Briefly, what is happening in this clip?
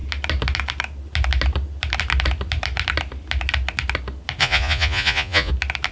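Fast, continuous typing on a GrayStudio Think6.5 V2 mechanical keyboard with 3204-lubed TEC Zaku switches on a polycarbonate plate, with HammerWorks CRP keycaps: a dense run of key clacks.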